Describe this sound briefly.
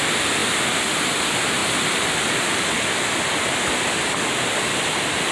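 Mountain stream rushing over rocks and small cascades: a steady wash of water with no let-up.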